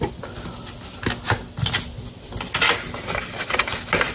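A few faint, short rustles and light clicks of a paper dollar bill being picked up and handled.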